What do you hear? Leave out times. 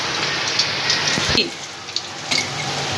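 Hot oil sizzling steadily around batter-coated potato slices deep-frying in a kadhai, with scattered sharp pops and ticks.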